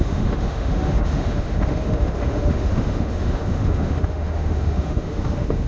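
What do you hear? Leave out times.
Motorcycle riding at a steady road speed: its engine running under a continuous rush of wind on the microphone.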